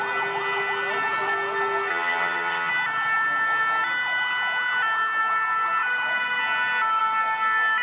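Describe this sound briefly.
Several emergency-vehicle sirens sounding at once.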